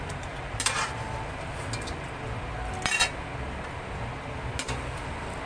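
Metal spoon clinking and scraping against a metal wok as chicken pieces are lifted out. There are two sharper clinks, about half a second in and about halfway through, with a few lighter taps between, over a steady low hum.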